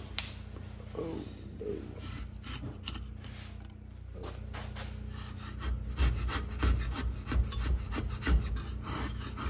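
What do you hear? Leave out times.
Drawknife shaving curls of wood off a wooden cane shaft, a rasping scrape with each stroke, repeated over and over.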